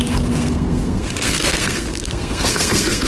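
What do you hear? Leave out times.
A shovel digging into field soil: irregular scrapes and crunches as the blade cuts in.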